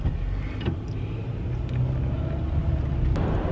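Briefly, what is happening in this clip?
Steady low rumble of a running car heard from inside the cabin, setting in abruptly, with a few light clicks over it.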